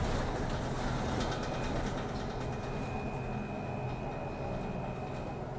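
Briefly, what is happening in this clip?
Trolleybus driving in traffic, heard from inside: a steady rumble of road and tyre noise.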